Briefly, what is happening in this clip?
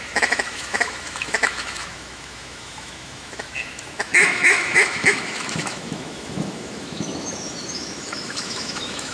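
Mallard duck call blown in series of loud quacks that trail off in volume.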